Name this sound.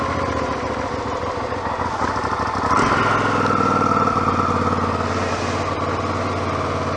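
motorcycle engine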